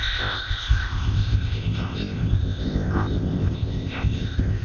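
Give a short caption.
Steam locomotive 70000 'Britannia', a two-cylinder BR Standard Pacific, working hard as it gets a train under way.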